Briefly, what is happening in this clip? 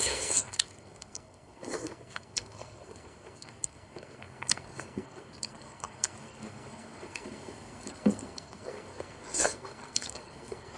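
Close-up eating sounds of japchae glass noodles: chewing and mouth noises.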